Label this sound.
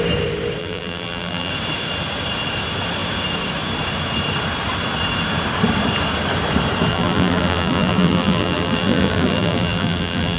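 pickup truck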